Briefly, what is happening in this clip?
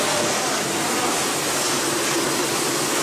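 Granule filling and packaging line machinery running together: a steady, even mechanical whir and hiss with no distinct strokes or pauses.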